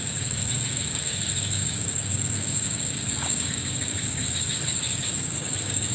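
Insects chirring as one steady, high-pitched, unbroken drone, with a faint low hum beneath.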